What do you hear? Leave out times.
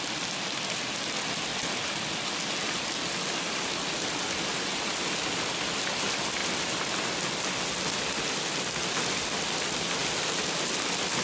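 Steady rain falling on a paved road, drain grates and a tiled walkway, a dense even hiss.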